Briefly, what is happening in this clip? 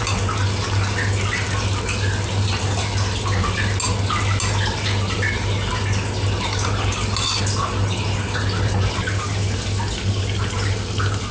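Kitchen water sounds: small dripping and bubbling specks over a steady low hum.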